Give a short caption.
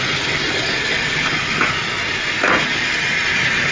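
Battery-powered toy train running on plastic track with a steady whir.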